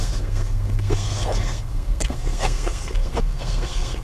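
A person chewing a mouthful of meat pie with crisp pastry: small scattered mouth clicks and crunches over a low steady hum.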